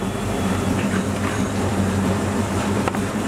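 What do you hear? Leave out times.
Steady mechanical drone with a constant low hum, from the bakery's running machinery, with a few light clicks.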